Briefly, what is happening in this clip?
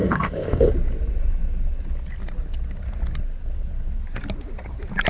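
Muffled low rumble of moving water with scattered knocks and clicks, heard through an underwater camera as it is hauled up toward the surface.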